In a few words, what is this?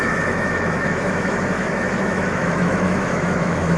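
haul truck engine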